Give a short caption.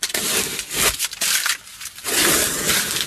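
Blue painter's tape being peeled off a plywood panel and crumpled in the hand: several spells of crackling and rustling with short pauses between.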